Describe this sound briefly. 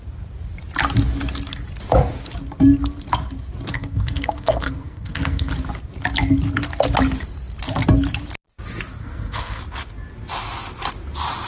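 Hands working slime, with sticky squishes and a rapid run of sharp clicking pops. After a break, short gritty scraping strokes come from kinetic sand being pressed and cut, mixed with clicks.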